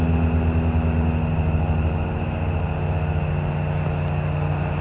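Steady low drone of a distant engine, a hum of several even tones whose pitch shifts slightly about two seconds in, over a soft outdoor hiss.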